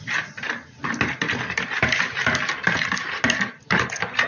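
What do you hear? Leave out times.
A spoon stirring a wet batter in a mixing bowl, scraping and clinking against the sides.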